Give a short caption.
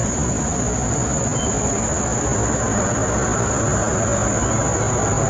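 Steady high-pitched insect drone over a constant low rumble of background noise, unchanging throughout.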